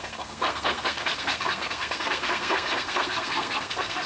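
A thick-tipped pen scratching quietly on paper in quick, repeated back-and-forth strokes as it colours in a solid black patch of a drawing.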